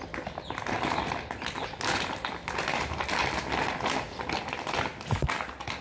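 A paper shopping bag being handled and folded, making rapid irregular taps and crinkles, with one louder thump about five seconds in.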